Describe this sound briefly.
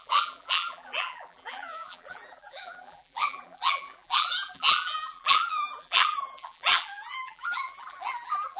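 Three-week-old Fila Brasileiro puppies whimpering and yelping: short, high, wavering cries.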